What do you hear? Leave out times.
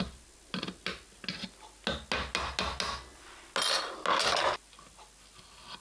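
Small steel parts and hand tools clinking and tapping against a steel bench vise: many light, sharp metal clicks.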